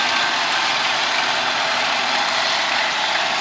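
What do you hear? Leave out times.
John Deere 6R 250 tractor's six-cylinder diesel engine running steadily under load as it pulls a reversible plough and press.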